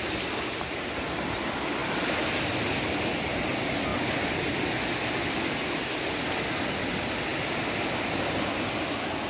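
Small sea waves breaking and foamy water washing over the shallows, a steady rush of surf that holds at an even level throughout.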